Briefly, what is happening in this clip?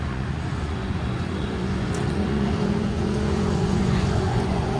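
Motor vehicle engine running nearby.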